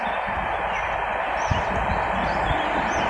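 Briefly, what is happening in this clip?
Small birds chirping over and over.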